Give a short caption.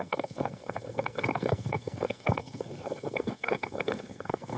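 Wet cast iron universal-vise parts knocking, clinking and scraping against each other and a plastic tub of engine cleaner as they are handled, in many quick light knocks.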